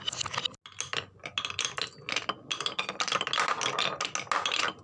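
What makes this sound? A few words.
marble run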